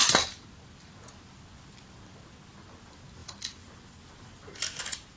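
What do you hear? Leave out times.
Die-cast toy cars clicking and clattering against a plastic car-transporter toy as they are handled.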